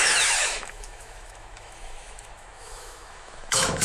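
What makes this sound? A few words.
power wrench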